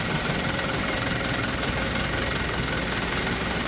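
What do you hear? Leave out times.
Diesel engine and hydraulics of a Sumitomo SH210 long-reach excavator running steadily under load as it swings and dumps its bucket, with a constant hum and a steady whine.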